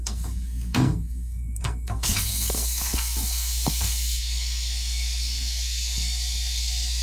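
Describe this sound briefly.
M7 railcar toilet flushing.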